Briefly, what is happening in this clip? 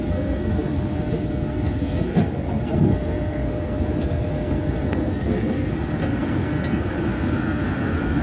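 Yongin EverLine light-metro train running steadily on its elevated track and into a station, a continuous low rumble throughout.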